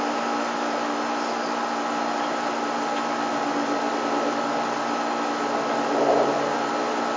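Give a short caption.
Steady drone of an aircraft overhead.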